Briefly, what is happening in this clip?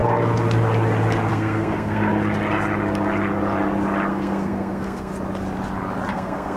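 A passing engine drone.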